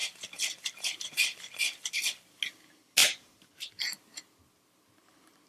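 Cocktail shaking tin being dry-shaken with gin, syrup, lime juice and egg white but no ice: fast, even sloshing strokes that stop a little over two seconds in. They are followed by one sharp knock and a few light clicks.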